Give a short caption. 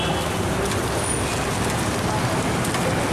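Steady, loud noise of a street-side dosa stall at work around a large flat griddle, with a few light metal clinks.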